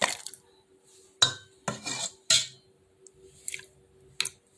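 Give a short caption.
A metal ladle clinking and scraping against a stainless steel pot as thick soup is ladled into plastic containers.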